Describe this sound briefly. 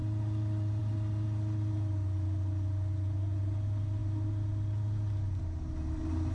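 A truck's engine running through its dual exhaust at a steady idle.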